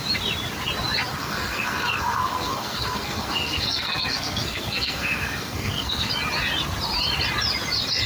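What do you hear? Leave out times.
Wild birds chirping and singing faintly around a field edge, many short calls and trills overlapping.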